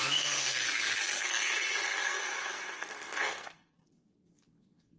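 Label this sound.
angle grinder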